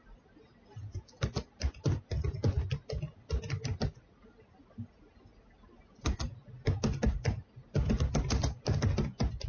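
Typing on a computer keyboard: quick runs of keystroke clicks, in two bursts with a pause of about two seconds between them.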